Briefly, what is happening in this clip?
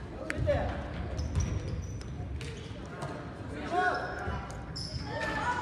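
Basketball being dribbled and bouncing on a hardwood gym floor, with many short knocks echoing in a large hall, mixed with indistinct voices of players and spectators.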